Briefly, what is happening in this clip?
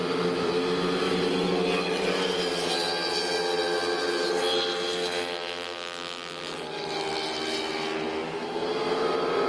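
Several 115 cc automatic racing scooters running hard on the track. Their engine notes rise and fall as the bikes pass and change speed.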